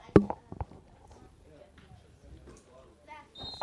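A football kicked once, a single sharp thud just after the start, then faint field ambience. Near the end a referee's whistle starts a steady high blast, signalling the end of the first half.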